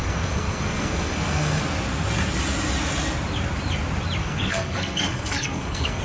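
Poultry in a yard calling, with short, high chirps and clucks that become frequent from about halfway through, over a steady low rumble.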